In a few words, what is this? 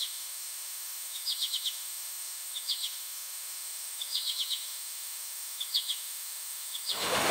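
stream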